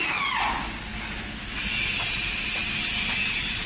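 Electric hand drill working on the car wash's steel frame. A high whine rises and falls in pitch during the first second, then settles into a steady high whine from about two seconds in.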